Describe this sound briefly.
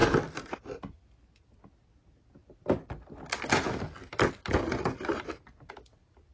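Sharp clicks and crackling of thin cardboard and plastic packaging as a perforated cardboard door of a toy calendar box is pushed open and small blister-packed mini toys are pulled out and handled, in two bursts.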